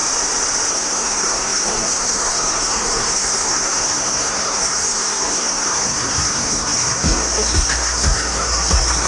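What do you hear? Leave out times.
Steady, high-pitched chorus of insects over the rushing of flowing river water.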